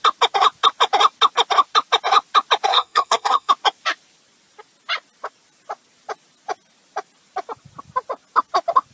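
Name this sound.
partridge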